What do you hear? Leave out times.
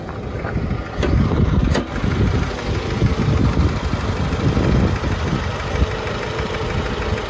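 A 1995 Honda CR-V's B20B 2.0-litre four-cylinder engine idling steadily, heard with the hood open.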